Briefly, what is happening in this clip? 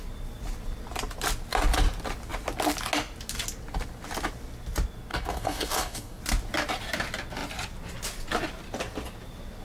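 Hands opening a cardboard trading-card hobby box and pulling out foil-wrapped card packs onto a tabletop: a run of sharp clicks, knocks and crinkles.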